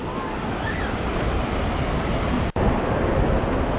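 Wave pool water rushing and washing steadily, mixed with wind noise on the microphone; the sound cuts out for an instant about two-thirds of the way through.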